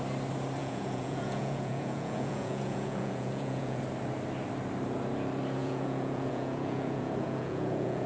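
A motor running steadily, a loud low hum that holds one constant pitch.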